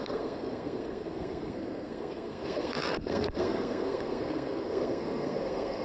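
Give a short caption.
Breaking surf and water sloshing against a sea kayak's hull as it is paddled through the waves.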